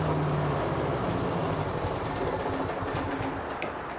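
Briggs & Stratton engine on a walk-behind lawnmower running slow and steady just after a pull start. This is the mower's starts-then-dies fault, later traced to a missing governor spring.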